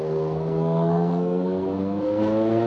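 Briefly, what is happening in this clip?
Supercar engine under hard acceleration on a wet track.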